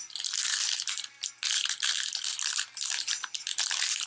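Plastic wrapper of a trading card pack crinkling as hands work it open. The rustling comes in two main spells, about half a second in and about two seconds in, with smaller crinkles after.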